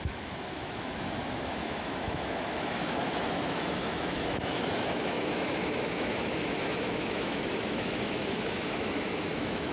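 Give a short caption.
ER9M electric multiple unit coming into the platform.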